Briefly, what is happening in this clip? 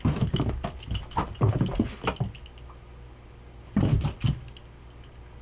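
A tabby cat's paws scampering and thudding on a carpeted floor in quick irregular runs.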